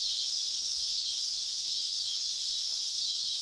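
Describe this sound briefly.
Steady, high-pitched chorus of insects in summer woodland.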